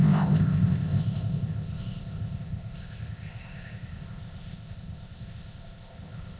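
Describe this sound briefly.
Insects buzzing steadily in a high two-tone drone over a low rumble.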